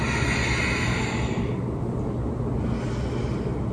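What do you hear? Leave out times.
A woman breathing while exercising.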